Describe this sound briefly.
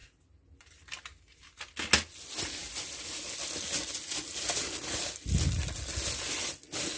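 Plastic bubble wrap crinkling and rustling as it is handled and pulled off a tool.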